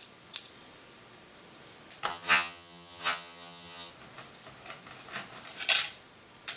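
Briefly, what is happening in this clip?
Irregular metallic clicks and clinks, some in quick clusters, of a screwdriver working the small screws out of the metal mounting bracket inside a Dell Inspiron 2320 all-in-one computer.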